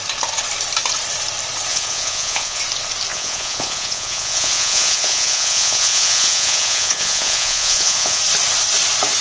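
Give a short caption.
Freshly added tomato and dried red chilli paste sizzling in hot oil with sautéed capsicum in a kadai, stirred with a wooden spatula.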